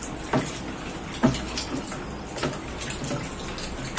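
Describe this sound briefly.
Water splashing and dripping irregularly, with short sharper clicks.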